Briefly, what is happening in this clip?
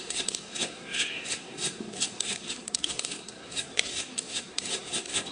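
Clementine peel grated on a stainless-steel hand grater.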